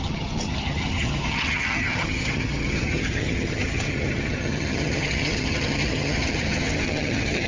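Outdoor yard ambience: a steady low rumble with wind buffeting the microphone, swelling into a strong gust near the end.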